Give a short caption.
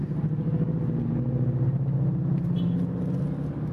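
A car engine idling.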